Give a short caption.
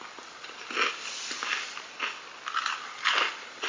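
A person biting into and chewing a freshly baked chocolate chip cookie topped with a pumpkin sugar cookie: faint, irregular crunches and mouth sounds.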